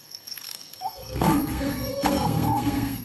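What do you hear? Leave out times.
Lions growling deeply over a kill.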